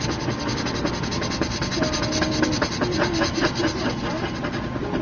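Sharpie King Size permanent marker scratching on paper in rapid short strokes as it fills in a small solid shape, the strokes thinning out toward the end.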